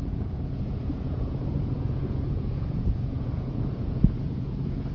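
Low steady rumble with a faint hum from the motor tender's engine running, mixed with wind on the microphone. A sharp knock about four seconds in, with a softer one a second before.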